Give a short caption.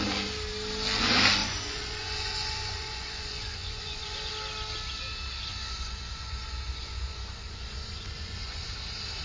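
Radio-controlled model helicopter flying, its rotor and motor giving a steady whine whose pitch wavers up and down as it manoeuvres.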